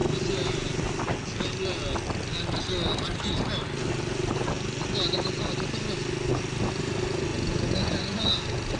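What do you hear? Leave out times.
Wind and road noise on a handlebar-mounted action camera's microphone while cycling at about 20–25 km/h.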